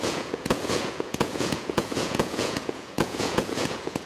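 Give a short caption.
30 mm (1.2-inch) consumer firework cake firing shot after shot.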